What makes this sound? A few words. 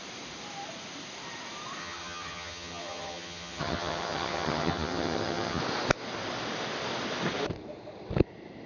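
waterfall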